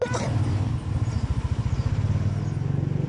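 Small motorcycle engine running while riding, a low pulsing hum that rises slightly in pitch near the end. The sound begins with a sharp click after a brief silence.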